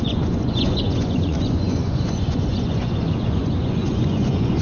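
Outdoor ambience: a steady low rumble with a few short, high bird chirps about half a second in and again near the end.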